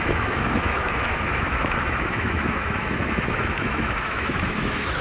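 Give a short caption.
Wind rushing over the microphone and tyre noise from a Wolf Warrior electric scooter riding along a paved path.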